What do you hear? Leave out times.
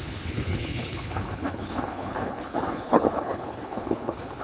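Low rumble of thunder with rain pattering in scattered drops, the whole sound fading out steadily.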